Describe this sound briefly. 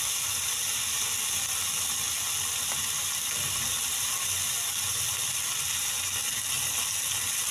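Chicken pieces sizzling in hot oil in a frying pan, stirred with a metal spoon that clinks and scrapes against the pan now and then.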